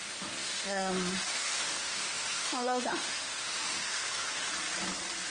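Shrimp and eggplant curry sizzling steadily in a nonstick wok while a silicone spatula stirs it. The coconut-milk sauce has cooked down thick.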